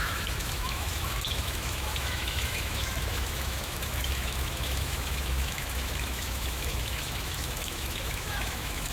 Sao Paulo, parque Trianon fountain
- Jardim Paulista, São Paulo, Brazil